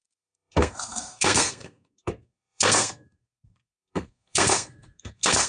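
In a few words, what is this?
nail gun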